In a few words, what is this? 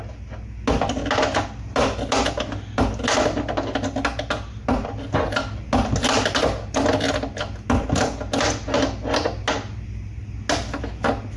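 hand tool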